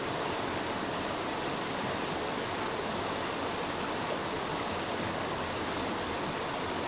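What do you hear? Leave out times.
A stream rushing steadily in a hiss-like flow.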